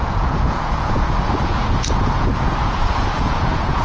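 A single sharp click of an iron striking a golf ball on a short approach shot to the green, about halfway through, over steady wind rumble on the microphone.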